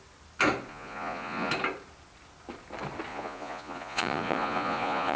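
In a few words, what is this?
car repair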